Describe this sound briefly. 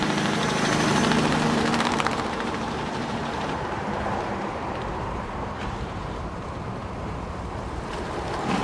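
Bleating animal calls over a steady outdoor background noise.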